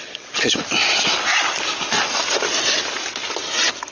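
Hoof rasp drawn over the edge of a horse's hoof wall in repeated, uneven strokes, putting a rounded roll on the edge of the freshly trimmed hoof.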